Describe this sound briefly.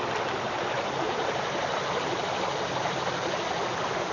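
Steady rush of water flowing over the rocks of a shallow river.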